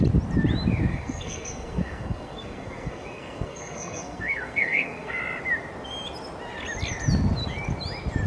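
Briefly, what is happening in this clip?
Woodland birdsong: a Eurasian blackbird and other songbirds singing in short, high phrases throughout.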